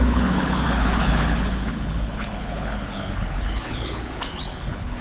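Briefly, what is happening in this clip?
A motor vehicle driving past on the street.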